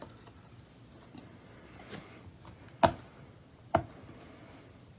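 Two sharp plastic clicks about a second apart, with faint light ticks around them, as a trading card is handled and slid into a rigid clear plastic toploader.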